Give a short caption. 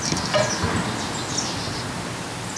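Socket ratchet wrench clicking in short irregular runs as nuts are tightened on the bolts of a cast-iron Singer treadle sewing machine base.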